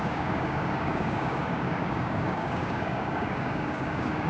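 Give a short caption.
Steady low rumble and hiss of outdoor background noise with a faint hum, with no distinct events.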